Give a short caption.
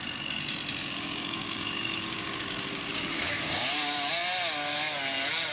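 Stihl MS 461 two-stroke chainsaw running at high revs, cutting through a large tree trunk.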